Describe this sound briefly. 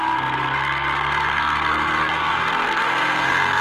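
Motorcycle engine heard from a camera mounted on the bike, accelerating along the road: the pitch climbs through each gear and drops back at the shifts, over steady wind and road noise.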